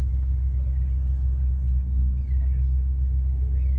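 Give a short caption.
Steady low rumble aboard a harbour tour ferry under way, its engines running at cruising speed.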